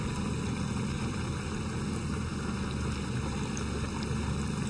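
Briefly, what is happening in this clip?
Hollowed zucchini deep-frying in a pan of hot oil: a steady sizzle and bubble of the oil.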